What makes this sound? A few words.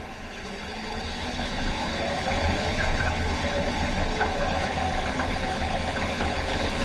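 bulldozer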